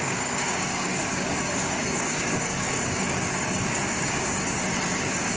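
Construction machinery's diesel engines running steadily during kingpost pile pressing, a loud even drone with no distinct hammer blows.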